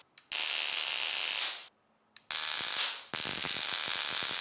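Homemade high-voltage stun gun arcing across its roughly 3¾-inch electrode gap, a loud, harsh crackling buzz that comes in bursts. One burst cuts off just after the start, and three more start about half a second, two and a half seconds and just over three seconds in. The last runs on past the end.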